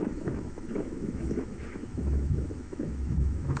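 Low, irregular thumps and rumble, strongest about halfway through.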